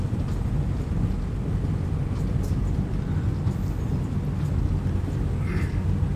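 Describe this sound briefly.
Steady low rumble of a high-speed electric train running at speed, heard from inside the driver's cab.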